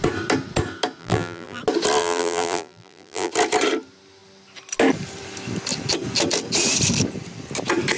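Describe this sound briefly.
A gear puller worked on a rusted V-belt pulley on an electric motor shaft: sharp metal clicks and knocks.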